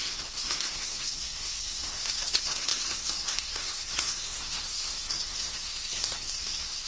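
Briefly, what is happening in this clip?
Spicy Thai shrimp fried rice sizzling in butter in a skillet.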